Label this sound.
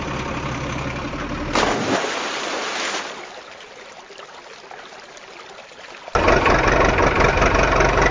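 truck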